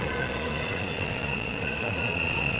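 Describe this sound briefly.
Cars of an intermodal container freight train rolling past with a steady, loud rumble and wheel clatter.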